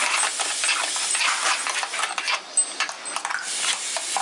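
A spoon stirring ground guava paste and water in a stainless steel blender jar, mixing the pulp into juice: a steady wet stirring sound with many quick small clicks and scrapes against the jar.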